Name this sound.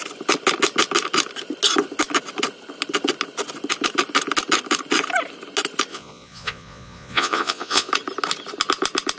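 knife chopping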